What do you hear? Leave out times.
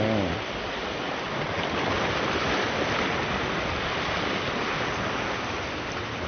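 Sea waves washing and splashing close by.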